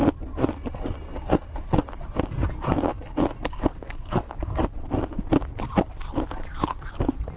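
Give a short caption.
Close-miked biting and chewing of a block of coloured foam ice: a continuous stream of fine crunching and crackling.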